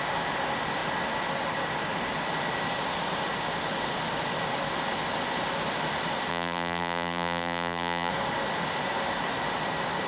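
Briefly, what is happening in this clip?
Blue Angels F/A-18 Super Hornet twin turbofan jet engines idling on the ramp after landing. They make a loud, steady rush of noise topped by a constant high-pitched whine.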